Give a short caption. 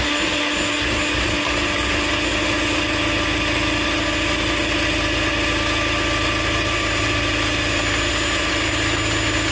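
Electric stand mixer's beaters running steadily in a plastic bowl, whisking eggs and sugar while oil is poured in a little at a time.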